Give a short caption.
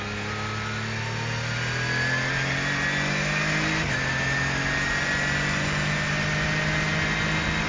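Radical RXC race car's engine heard from the cockpit under hard acceleration, its pitch climbing through the revs and stepping at several quick gear changes, with a high whine riding above it.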